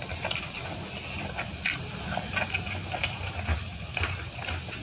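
Close-up eating sounds: soft chewing and scattered small clicks as fingers pick food off a stainless steel plate, with one sharper click about two seconds in, over a faint low hum.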